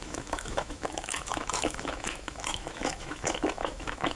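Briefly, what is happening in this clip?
Close-miked eating: a person chewing and biting food from a bowl, with many short irregular mouth clicks.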